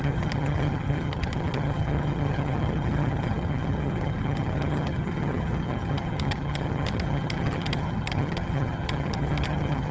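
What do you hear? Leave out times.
Road bike rolling along a rough paved dike path: heavy wind buffeting on the microphone and tyre rumble, with a constant patter of small clicks and rattles from the bumpy surface.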